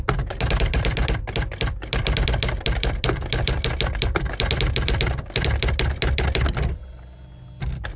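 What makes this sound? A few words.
typewriter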